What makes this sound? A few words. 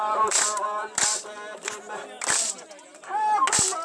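crowd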